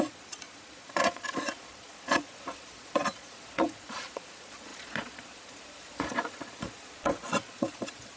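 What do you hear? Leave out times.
Cleaver chopping the claw tips off raw chicken feet on a wooden board.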